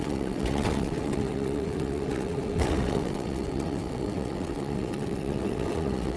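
Jet airliner cabin noise on the landing rollout, spoilers deployed: a steady rumble of engines and wheels on the runway with a faint steady hum, and a single bump about three seconds in.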